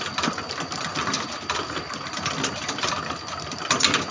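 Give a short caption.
Motor-driven rotisserie grill's sprocket drive clattering as the spits turn, a steady run of metal clicks over a constant whine.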